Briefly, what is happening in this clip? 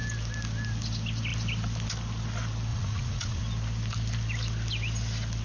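Birds chirping in the background, with a few short rapid trills, over a steady low hum; sharp small clicks are scattered throughout.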